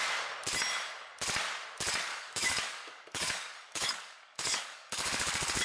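Suppressed full-auto Kalashnikov USA KP9 9mm submachine gun firing through a Resilient RS9 suppressor: about nine short bursts in quick succession, the last one longer. The cyclic rate is fast.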